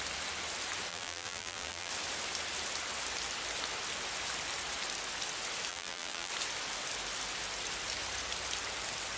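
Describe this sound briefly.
Steady hiss with faint scattered crackles, unchanging throughout.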